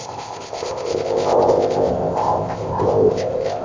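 Paintbrush bristles rubbing oil-based black stain onto a wooden layout fascia in repeated strokes, rising and falling in loudness.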